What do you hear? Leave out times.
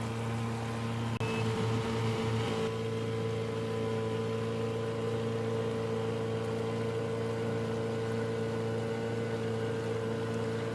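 Outboard motor of a Catalina 22 sailboat running at a steady cruising speed, a constant even hum that holds one pitch, with the hiss of the hull moving through calm water.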